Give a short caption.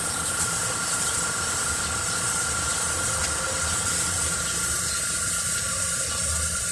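Airbrush hissing as it sprays black paint.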